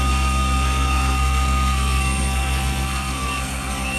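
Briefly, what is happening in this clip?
Doosan Puma TT1800SY CNC lathe running with its spindle at about 4,000 rpm: a steady machine whine made of several tones over a low hum.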